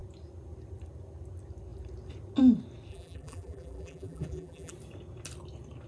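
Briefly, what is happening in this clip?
Close-up chewing and small mouth noises of someone eating a gyro in soft pita bread, over a faint steady low hum.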